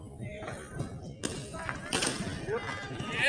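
Sharp smacks of a baseball into leather gloves, a faint one and then a louder one about halfway through, followed near the end by a loud, drawn-out shout that rises and falls in pitch.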